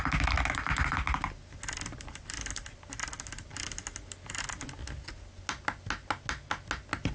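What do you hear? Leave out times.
Epomaker RT100 mechanical keyboard being typed on.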